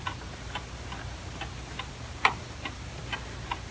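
An 1880s E. Ingraham eight-day kitchen clock ticking steadily, a little over two ticks a second, with one sharper click about two and a half seconds in.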